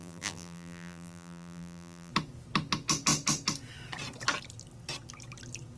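Metal spoon clinking against the slow cooker's pot and dipping into thin cooking liquid as ketchup is knocked off into the barbecue sauce: a few separate clicks, with a quick run of about six taps in the middle.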